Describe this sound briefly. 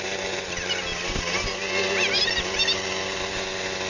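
Walk-behind concrete saw running, its small engine driving the belt-driven blade as it cuts into a concrete slab: a steady buzzing whine whose pitch wavers as the blade loads.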